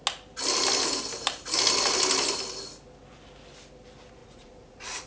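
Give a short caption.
Rapid mechanical rattling from the breaker-hammer attachment of an Amewi 22501 1/14-scale RC excavator.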